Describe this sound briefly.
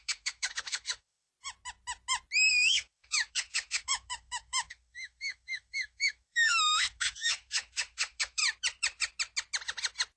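Ground squirrel alarm calls.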